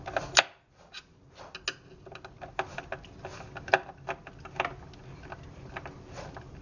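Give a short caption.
Small screws being driven by hand with a screwdriver into a hoverboard's shell and handled on the table: irregular light clicks, taps and scrapes.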